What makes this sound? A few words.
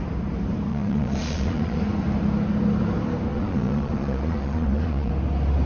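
vehicle engine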